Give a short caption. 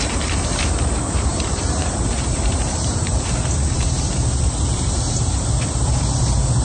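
Steady chirring of night insects.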